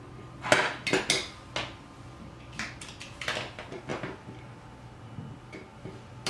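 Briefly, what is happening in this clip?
Stainless steel rotary grater clinking and knocking as it is handled and set on a wooden table, a scattered run of sharp metal clinks.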